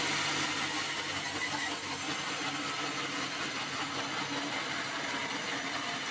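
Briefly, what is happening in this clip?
Band sawmill running and sawing through a black acacia log.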